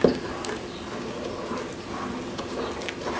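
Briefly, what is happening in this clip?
Wooden spatula stirring rice and milk in a large stainless steel pot, with soft sloshing and a few light knocks against the pot.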